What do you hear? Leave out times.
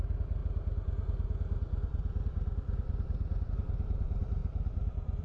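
A 2016 Harley-Davidson Fat Boy's 103-cubic-inch fuel-injected V-twin idling steadily through its stock chrome dual exhaust.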